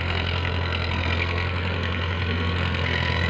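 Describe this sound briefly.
Powertrac Euro 55 tractor's diesel engine running steadily under load while it pulls a rotavator through a flooded paddy field, growing gradually louder as it approaches.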